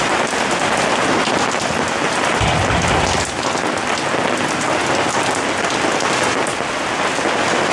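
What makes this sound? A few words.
rain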